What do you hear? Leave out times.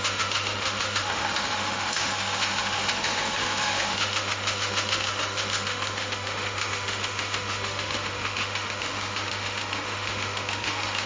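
Motor-driven stainless-steel meat grinder running steadily while red dragon fruit is fed in and ground through the plate: a constant low hum with a dense, rapid rattle over it.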